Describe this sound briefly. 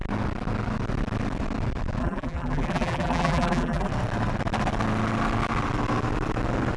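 A car engine pulls hard under heavy wind rumble on the microphone.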